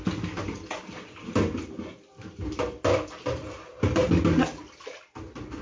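Dishwater sloshing and splashing in a stainless steel kitchen sink as a large plate is scrubbed with a sponge, with irregular knocks of the plate in the sink.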